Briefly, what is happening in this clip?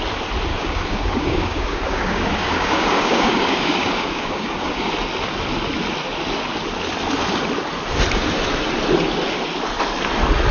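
Small sea waves washing and breaking over rocks, swelling and ebbing, with wind buffeting the microphone now and then.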